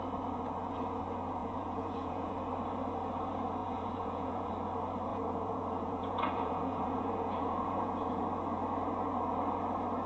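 Steady, muffled background noise with a constant low hum, the soundtrack of an old home video played through a TV speaker and re-recorded; a single short click about six seconds in.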